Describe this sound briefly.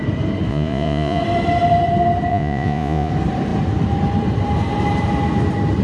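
Southeastern electric multiple unit pulling out and gathering speed, its traction motors giving a slowly rising whine over a steady low rumble, with a steady high tone above.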